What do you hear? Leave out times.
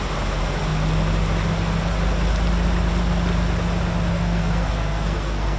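Heavy rain pouring down onto floodwater and hard surfaces: a steady hiss with scattered raindrop ticks.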